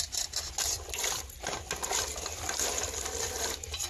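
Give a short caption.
Water gushing from an iron hand pump into a metal pot.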